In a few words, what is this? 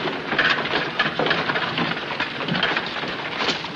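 bell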